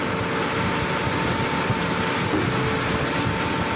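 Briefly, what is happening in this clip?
Concrete trailer pump running: a loud, steady mechanical drone that goes on without a break.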